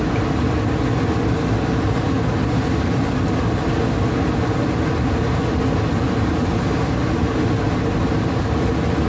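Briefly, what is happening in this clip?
Steady low rumble and hum around a pot of oil and sugar heating over a high gas flame, with no change in level and no distinct sizzle or stirring sound standing out.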